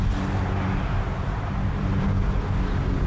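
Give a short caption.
Wind buffeting the microphone and tyre rumble from a bicycle riding along a concrete path, with a faint hum underneath.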